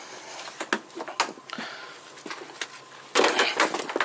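Sharp clicks from a fiberglass floor ski-storage hatch's pull-ring latch being worked, then about three seconds in a louder burst of scraping and knocking as the carpet is flipped back and the hatch lid is lifted.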